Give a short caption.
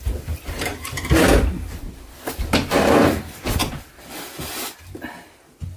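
Two people eating porridge from bowls: spoons and chopsticks clicking and scraping against the bowls, with short slurps and chewing.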